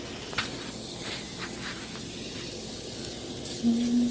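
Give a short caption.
Large raw shrimp sizzling in a hot nonstick frying pan, with a few light clicks and scrapes of a spatula as they are pushed around.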